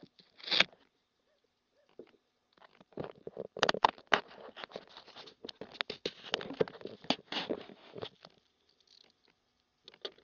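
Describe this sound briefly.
Handling noise on a small camera: fingers rubbing, scraping and tapping on its case close over the microphone, in irregular scratchy bursts with sharp clicks.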